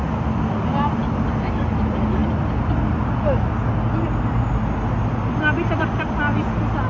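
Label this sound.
traffic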